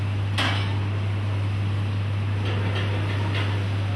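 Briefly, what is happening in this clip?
Metal clanks of a steel frying pan and spoon on the stove.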